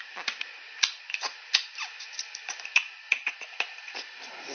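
Scottish Fold kitten licking its paw: a run of small, quick, irregular wet tongue clicks.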